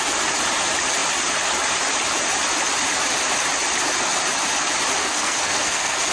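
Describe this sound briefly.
Steady rush of a rocky woodland creek and a small waterfall.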